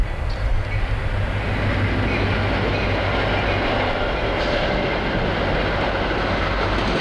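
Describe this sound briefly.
Metra commuter train of stainless-steel bilevel coaches passing close by at speed.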